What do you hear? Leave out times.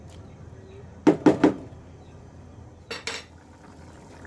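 Wooden spatula stirring beef simmering in a metal pot, scraping and knocking against the pan, with liquid sloshing and being poured into the pot.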